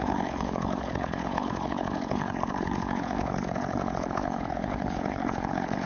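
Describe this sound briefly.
Top-handle chainsaw running at a low idle.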